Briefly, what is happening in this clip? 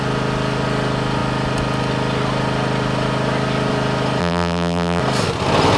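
John Deere Z-Track zero-turn mower engine running steadily at a constant speed.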